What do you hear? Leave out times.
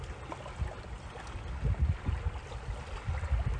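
Outdoor harbour ambience: gusts of wind rumbling on the microphone, coming and going irregularly over a steady rush of noise.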